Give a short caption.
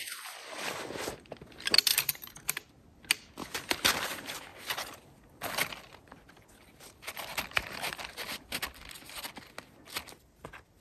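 Camp gear being handled: nylon fabric rustling and crinkling, with small clicks and clinks as the poles of a folding camp chair are fitted together, and boots crunching on snow.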